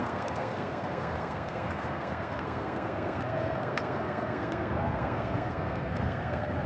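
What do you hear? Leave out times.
Outdoor ambience with light metallic jingling from a dog's leash clip and harness tags.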